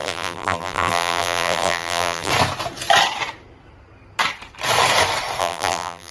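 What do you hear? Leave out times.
Ice cubes scooped with a plastic scoop from a plastic ice bin and dropped into a clear plastic cup.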